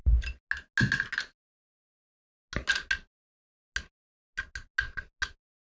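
Small metal parts of an airsoft gas-blowback pistol being handled: about a dozen sharp clicks and taps in small groups, each with the same short ringing note.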